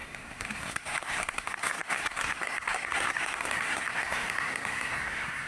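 Audience applauding, starting about half a second in, building to many overlapping claps and dying away near the end.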